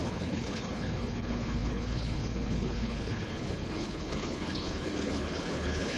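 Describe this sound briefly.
Interior noise of a Nova LFS low-floor city bus on the move: engine and road rumble under a steady hiss.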